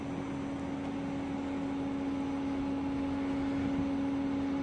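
Steady mechanical hum: a constant low-pitched tone over an even hiss, with no change in pitch or level.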